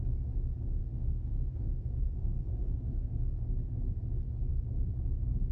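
Steady low rumble of a fishing boat's engine running at sea.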